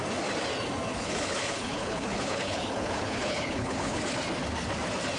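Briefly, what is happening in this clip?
Double-stack container well cars of an intermodal freight train rolling past close by. They make a steady loud rolling noise, with wheels clicking over the rail joints again and again.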